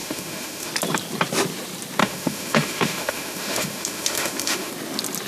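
Scattered light taps and clicks as boiled crabs, corn cobs and potatoes tumble out of a perforated steel crab-boil basket onto a plastic table, with one louder tap a little past two and a half seconds in.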